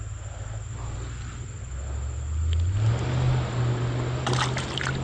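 A car driving past, its engine note climbing as it accelerates hard about one and a half seconds in, holding high, then dropping away near the end.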